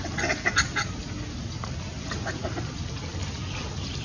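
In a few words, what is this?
animal call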